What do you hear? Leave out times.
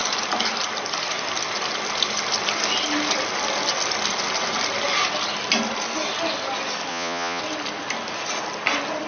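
Thick paneer masala gravy simmering in a pan, a steady sizzle dotted with many small pops of bubbles bursting.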